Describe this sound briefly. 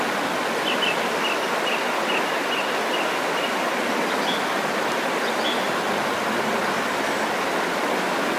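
Shallow river flowing over stones, a steady rushing. Faint birdsong sits above it.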